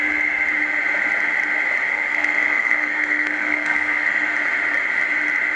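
Food processor motor running steadily with an even whine, pureeing peas for a pea guacamole until smooth.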